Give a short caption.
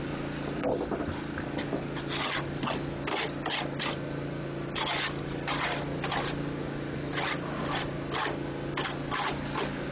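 Masonry work on a concrete block wall: a run of short, irregular scrapes and taps, over a steady low hum.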